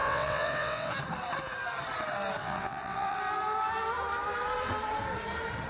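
Ferrari race cars running on the track, their engine note rising and falling several times as they accelerate and ease off.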